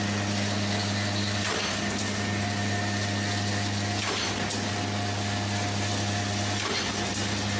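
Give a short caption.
High-speed wire straightening and cutting machine running.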